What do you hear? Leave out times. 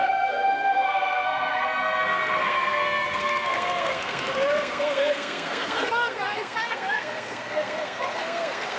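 Youth hockey players cheering.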